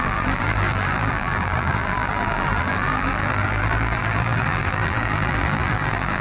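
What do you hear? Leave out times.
Cabin sound of an Orion VII CNG city bus under way: steady engine and road noise.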